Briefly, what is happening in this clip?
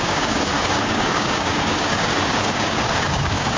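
Heavy rain pouring down steadily during a thunderstorm, an even, unbroken hiss.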